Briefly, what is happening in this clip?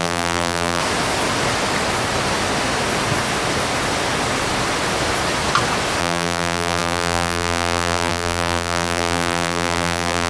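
Steady, even rush of flowing river water.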